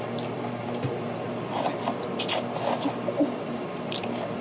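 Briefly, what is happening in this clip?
Snow crab shells cracking and crunching as the legs are broken open by hand and eaten, with chewing between.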